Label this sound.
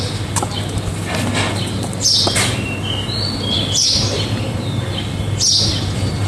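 bird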